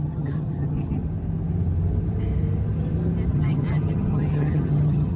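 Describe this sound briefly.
Steady low rumble of a road vehicle's engine and road noise, heard from inside the cabin while it drives. Voices talk in the background now and then.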